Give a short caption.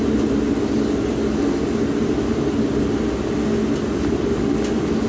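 Passenger cabin of a Class 150 Sprinter diesel multiple unit on the move: the underfloor diesel engine's steady droning hum over low wheel-and-track rumble.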